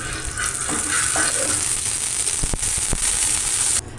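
Oil sizzling on a hot tawa as it is spread with a spoon, a steady hiss that builds from about half a second in. Two sharp clicks come near the end.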